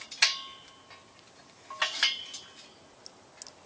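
Metal hardware clinking against the steel leg of a compost tumbler stand as a bracket and bolt are fitted: a few sharp clinks with a short metallic ring, one about half a second in and two close together about two seconds in.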